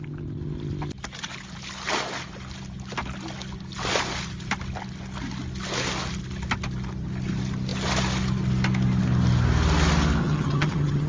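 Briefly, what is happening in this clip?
A motor running steadily.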